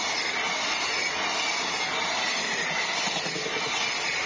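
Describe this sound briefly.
Level-crossing warning bell ringing with a repeating tone.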